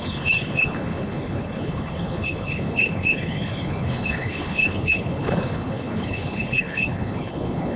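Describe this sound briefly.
Small garden songbirds calling at a seed feeder.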